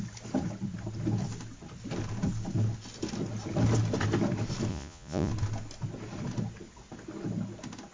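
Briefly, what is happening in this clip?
Open-air noise on a small boat at sea: uneven wind and water noise that swells and dips, over a low steady hum, with scattered knocks.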